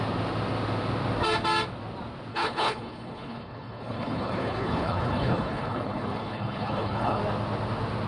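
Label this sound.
bus horn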